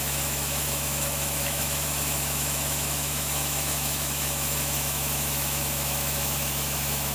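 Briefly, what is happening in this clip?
Sawmill's engine running steadily at an even pitch, not under cutting load.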